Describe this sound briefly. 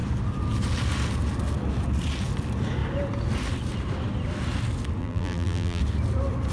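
Dry red clay lumps crumbled by hand, with the loose dirt and grit pouring down in a run of small crackles and crunches. A steady low rumble of wind on the microphone runs underneath.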